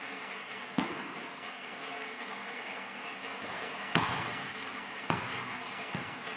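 Basketball bouncing on a hardwood gym floor: four separate thumps, the loudest a little past the middle, each echoing in the hall over a steady background hum.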